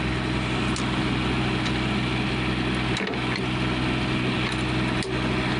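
Engine idling with a steady hum, and a few light metal clicks as a lift gate's safety pin is worked loose by hand.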